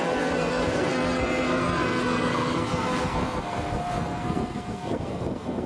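A John Deere combine harvester's engine and machinery running steadily, with a whine of several tones that fades out about halfway. Wind buffets the microphone towards the end.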